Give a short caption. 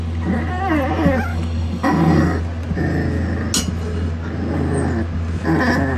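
Young puppies growling and squealing as they wrestle.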